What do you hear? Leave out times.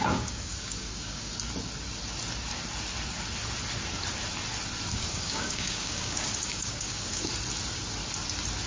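Samosa rolls frying in oil over a low flame.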